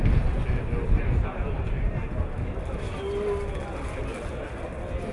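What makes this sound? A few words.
wind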